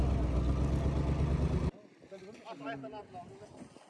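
Engine of an old water-tanker truck running close by, loud with a deep rumble, cutting off suddenly about two seconds in; quieter outdoor talking follows.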